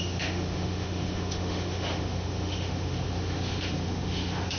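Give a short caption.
Whiteboard marker squeaking and tapping against the board as characters are written: short high squeaks and light taps scattered throughout, over a steady low hum.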